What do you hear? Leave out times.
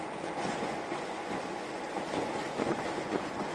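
Small boat's engine running with a steady hum, mixed with water and wind noise.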